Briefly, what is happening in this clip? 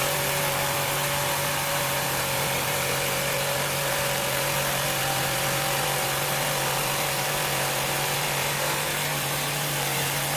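Jigsaw with a Bosch T118A bi-metal blade sawing through steel plate, running steadily and evenly throughout. The blade is burning up in the cut.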